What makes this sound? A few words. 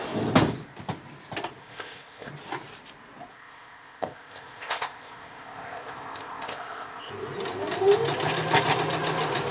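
sewing machine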